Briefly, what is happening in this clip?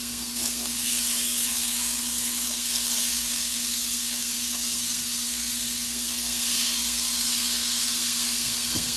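Seasoned lamb chops sizzling as they are laid one by one into a hot pan of foaming butter, oil and garlic.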